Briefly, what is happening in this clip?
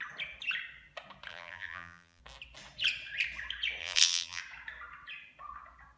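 Budgerigar chattering and chirping: a run of short chirps and squawky bursts with brief pauses between them.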